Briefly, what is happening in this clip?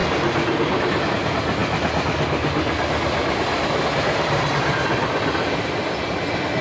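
CSX freight train's cars rolling past, wheels clacking over the rail joints in a steady, loud rumble.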